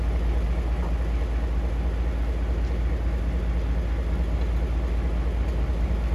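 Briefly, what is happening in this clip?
Locomotive idling: a steady low engine hum.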